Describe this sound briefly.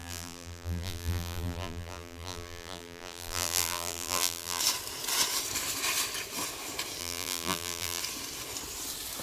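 A beagle panting as it noses through tall grass, with scattered rustles and snaps of grass stems.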